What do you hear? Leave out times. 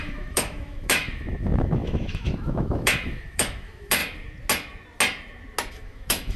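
Hammer striking steel anchor fastener bolts, driving them into drilled holes in concrete to fix the base plate of a solar panel mounting structure's leg.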